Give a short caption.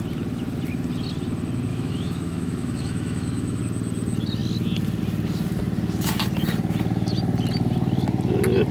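A steady low engine-like hum runs throughout.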